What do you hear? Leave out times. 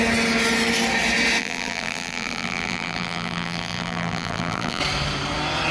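Two-stroke racing kart engines running around a circuit, several at once, their pitch rising on acceleration and falling as they brake for corners.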